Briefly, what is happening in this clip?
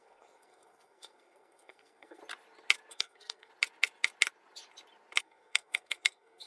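A kitchen knife chopping red bell pepper into squares on a bamboo cutting board.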